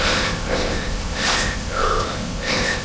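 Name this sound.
breathing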